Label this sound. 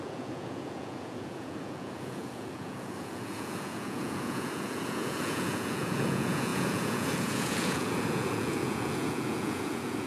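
ocean waves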